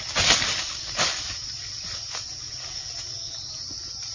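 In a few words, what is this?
insect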